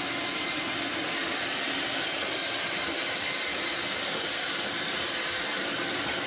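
Robot vacuum cleaner running: a steady whirring hiss from its motor and brushes.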